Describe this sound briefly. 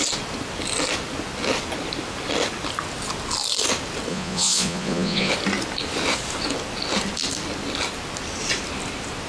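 Biting and chewing crisp lettuce leaf close to the microphone. Irregular wet crunches run throughout.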